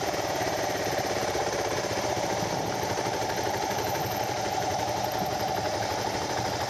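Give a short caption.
Kawasaki KLR650's single-cylinder engine running as the motorcycle rides along, its pitch rising and falling with the throttle over a steady rushing noise.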